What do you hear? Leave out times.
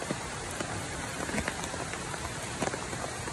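Rain falling steadily, a constant hiss with individual drops ticking sharply now and then.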